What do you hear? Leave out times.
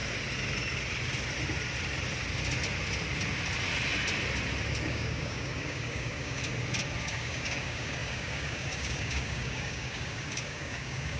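Jeepney's diesel engine running steadily at low speed in slow traffic, heard from inside the open passenger cabin, with a constant low hum and scattered light clicks and rattles.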